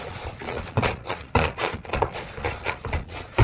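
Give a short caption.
Hands pressing and pinching soft pie dough shut around the edges of a filled pie, a run of irregular soft rubbing and tapping noises.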